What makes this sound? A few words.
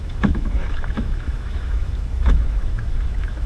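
canoe paddling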